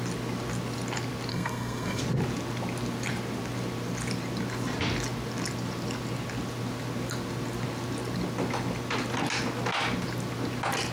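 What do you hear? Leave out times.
A man chewing french fries close to the microphone.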